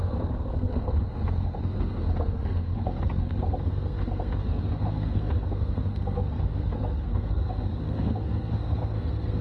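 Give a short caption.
Toyota BJ40 Land Cruiser's diesel engine running steadily while driving, with low road and wind rumble.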